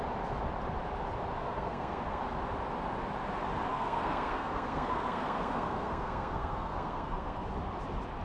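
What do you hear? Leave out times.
Steady rushing noise of a scooter ride, wind and rolling wheels on pavement, with no breaks.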